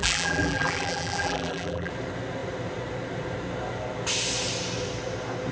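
Flush of an M7 railcar's stainless-steel toilet: a sudden loud hiss with a faint whistle lasting about a second and a half, then a second hiss about four seconds in that fades away. The steady hum of the moving train runs underneath.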